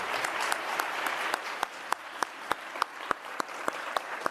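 Audience applauding. The dense applause thins within the first couple of seconds into scattered individual claps.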